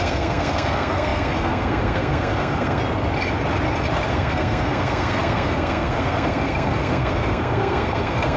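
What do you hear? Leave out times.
A freight train's cars rolling steadily past, a continuous rumble of wheels on rail.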